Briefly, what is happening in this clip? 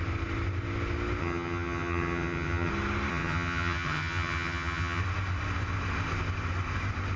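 Honda RC51's 999 cc 90-degree V-twin engine running hard on track, its revs rising and falling several times through the corners. A loud steady rush of wind on the onboard microphone covers much of the engine note.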